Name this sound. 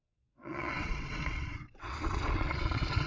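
monkey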